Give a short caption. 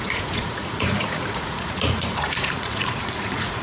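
Wooden spatula stirring sliced bamboo shoots in a pot of simmering broth: soft wet sloshing with scattered light clicks of the spatula against the pot.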